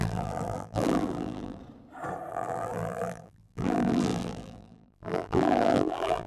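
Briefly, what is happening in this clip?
Tiger roaring again and again: about seven long, loud roars in quick succession.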